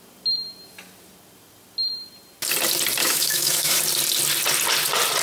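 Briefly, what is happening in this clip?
Two short high clinks.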